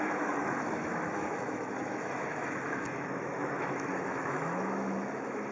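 Jet ski engine running at speed on the water, a steady drone whose pitch rises briefly about four seconds in.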